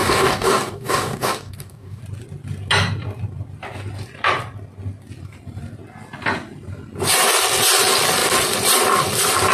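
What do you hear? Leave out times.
A spatula stirring and scraping makhana (puffed lotus seeds) around a metal pan, the light seeds rattling against the pan.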